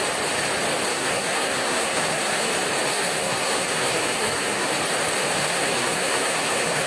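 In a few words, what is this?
rain on roof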